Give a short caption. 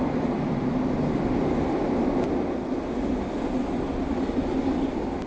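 CTA 2600-series rapid-transit railcar running at speed, heard from inside the car.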